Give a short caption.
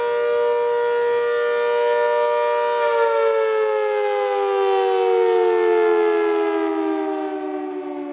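ACA Hurricane rotating-horn outdoor warning siren sounding a steady tone for its monthly test. The tone swells and fades as the horn sweeps around.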